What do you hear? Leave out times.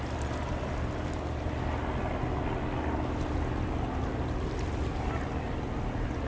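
A boat's engine running steadily across the water, giving a low, even drone with a few held tones.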